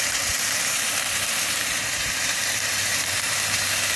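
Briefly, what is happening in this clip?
Chicken and vegetables sizzling steadily in a frying pan on a Primus camping gas stove, cooking down.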